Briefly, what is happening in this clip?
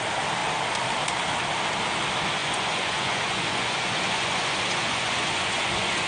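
Hail mixed with heavy rain pelting down in a dense, unbroken hiss.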